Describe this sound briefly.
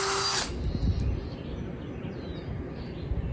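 DeWalt cordless drill driving screws into weathered wooden boards.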